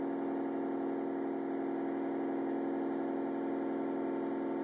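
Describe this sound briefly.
2002 Ford Lightning's supercharged 5.4-litre V8 running steadily on a chassis dyno, holding an even pitch without revving.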